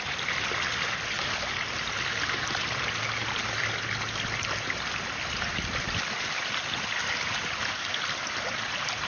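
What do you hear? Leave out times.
Shallow stream water sloshing and trickling as hands grope through the streambed for river mussels.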